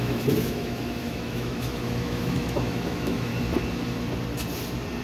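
A steady low mechanical hum, with a sharp click about half a second in and a second click near four seconds as the car's driver door is opened.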